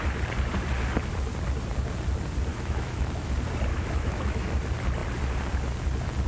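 Steady rushing noise of wind and sea with a deep, unbroken rumble underneath.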